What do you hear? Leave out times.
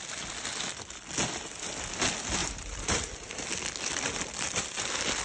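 Clear plastic bags crinkling and rustling as packaged clothes are handled and sorted.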